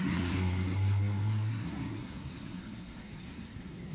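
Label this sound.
vehicle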